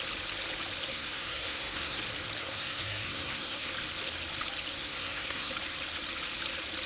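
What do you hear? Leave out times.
Small waterfall of a stream spilling over a low stone sill and splashing into a shallow pool below: a steady splashing and trickling.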